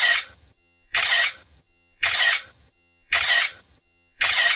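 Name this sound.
sound effect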